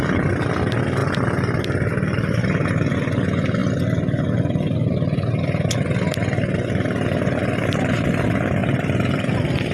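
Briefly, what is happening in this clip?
Boat engine running steadily, a continuous low drone, as the raft moves across the water.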